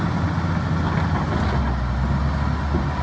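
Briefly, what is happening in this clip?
John Deere 670CH motor grader's diesel engine running as the machine works the ground, growing louder as it comes closer.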